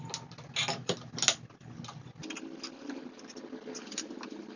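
Small clicks and knocks as a sharpening stone is set into a wooden stone holder fitted with metal bolts and the holder is adjusted by hand, with a sharper knock just under one and a half seconds in. A short squeak comes near the end.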